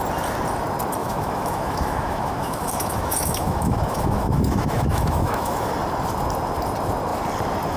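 Dogs' paws thudding and scuffling on dry grass and ground as a white German Shepherd and a puppy run and tussle. The thuds bunch together in the middle, over a steady background hiss.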